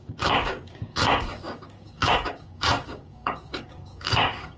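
Kitchen knife chopping shallots on a wooden cutting board: separate, unevenly spaced strokes, about eight in all.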